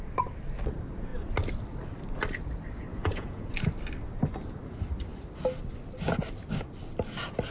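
Chopping on wood: hatchet blows on firewood and a knife chopping lamb on a wooden cutting board, about a dozen sharp knocks. The three loudest come a little under a second apart in the first half; the rest are lighter.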